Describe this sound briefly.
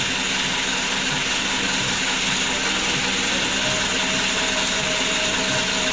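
Steady hum of a running machine.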